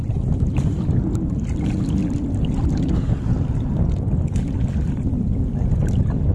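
Wind rumbling on the microphone over water sloshing around people wading chest-deep, with a few faint clicks.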